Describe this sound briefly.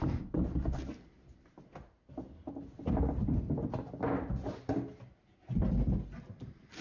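Clear plastic packaging bag crinkling and rustling in uneven bursts as an air fryer is handled and unwrapped, with a few dull knocks of the appliance against the box.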